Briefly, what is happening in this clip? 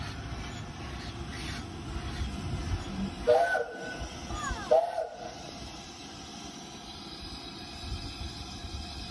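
BR Standard Class 5 4-6-0 steam locomotive running slowly.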